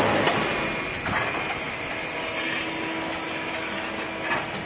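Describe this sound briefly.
Concrete paving-block making machine running through its production cycle.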